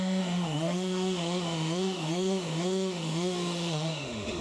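Two-stroke chainsaw cutting into a hollow zelkova log, its engine note dipping and recovering about twice a second as the chain loads in the cut. About four seconds in, the pitch drops away.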